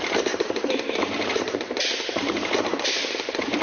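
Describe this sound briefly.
Air brake ABS modulator valves rapidly pulsing air on and off to the service brake chambers during an ABS event: dense rapid clicking over a hiss of air.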